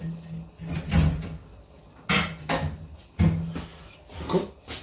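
A handful of separate wooden knocks and clunks, about five spread over a few seconds, each with a short low ring after it: kitchen things being handled.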